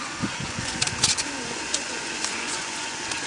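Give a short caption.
Open wood fire crackling, with scattered sharp pops over a steady hiss.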